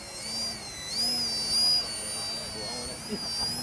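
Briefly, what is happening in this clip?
Electric motor of a radio-controlled model airplane in flight, its high whine rising and falling in pitch as the throttle changes.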